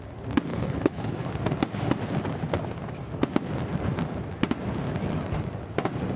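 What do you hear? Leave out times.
Aerial firework shells bursting in quick, irregular succession: sharp bangs over a continuous low rumble of distant booms.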